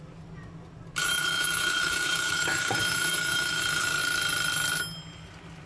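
Mechanical dial kitchen timer ringing its bell for about four seconds, starting about a second in and cutting off suddenly: the set cooking time is up. A short clink follows near the end as the lid comes off the pan.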